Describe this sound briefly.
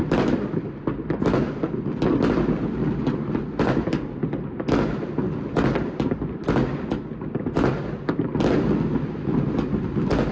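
Many aerial fireworks going off all around, near and far: a dense, irregular run of bangs and pops with no pause, some close bursts louder than the rest.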